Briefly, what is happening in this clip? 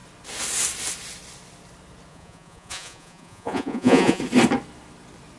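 Soft rustling and rubbing of a wipe during a baby squirrel monkey's diaper change.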